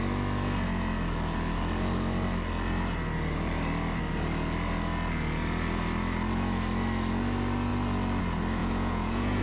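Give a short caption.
2022 CFMOTO CForce 600 ATV's single-cylinder engine running as the quad is ridden, its pitch rising and falling with the throttle.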